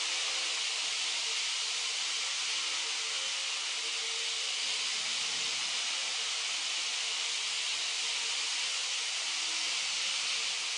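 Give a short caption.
Model Shinkansen trains running on elevated track: a steady high hiss of wheels rolling on rail with a faint, wavering motor hum.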